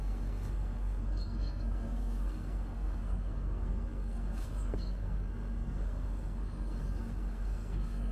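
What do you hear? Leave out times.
Small birds giving short, high chirps now and then over a steady low rumble.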